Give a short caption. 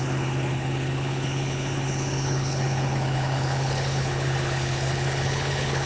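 Toyota 2UZ-FE 4.7 L V8 in a Land Cruiser 100 Series running at a steady fast idle near 2,000 rpm, a cold engine's high idle.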